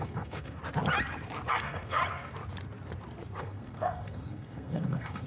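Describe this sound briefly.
A group of dogs wrestling in play, giving short barks and yips in quick bursts.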